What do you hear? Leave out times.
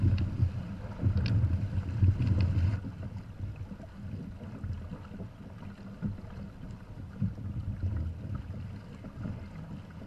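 Wind buffeting the microphone and water rushing along the hulls of a Hobie Tandem Island sailing kayak under way.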